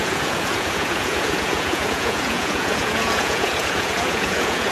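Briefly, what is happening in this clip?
Steady rushing of flowing water, an even noise with no breaks.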